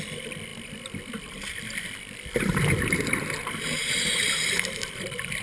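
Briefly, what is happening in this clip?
Scuba diver breathing through a regulator underwater.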